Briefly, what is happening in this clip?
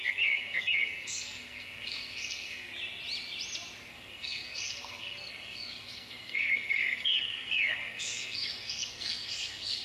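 Small birds chirping in repeated clusters of quick, high calls.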